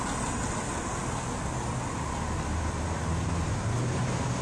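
Street traffic noise: a steady hum of vehicles with a low engine drone that rises slightly in pitch a little past halfway.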